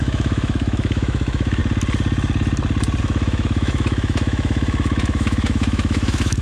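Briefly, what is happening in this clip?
Enduro dirt bike engine running steadily under load off-road.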